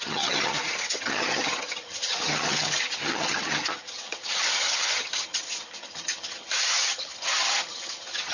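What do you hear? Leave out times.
A heavy cardboard box holding a 14-inch bandsaw being shoved and slid along a wooden workbench, giving irregular scraping and bumping.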